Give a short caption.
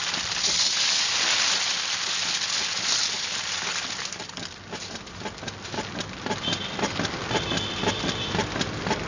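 Table fan running with a steady low hum while paint, glitter and sequins spatter onto its spinning surface in a dense, rain-like patter.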